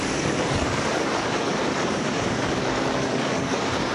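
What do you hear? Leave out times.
Wind rushing over the microphone of a moving motorcycle, with the engine faintly heard underneath, its pitch rising in short glides and dropping again several times as it accelerates through the gears.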